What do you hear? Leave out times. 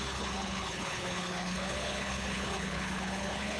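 Front-loader garbage truck's engine running as it moves slowly, its pitch rising and falling.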